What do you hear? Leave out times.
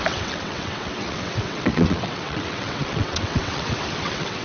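Kayak paddling in calm water: soft, irregular splashes and drips of paddle strokes, with a few low knocks.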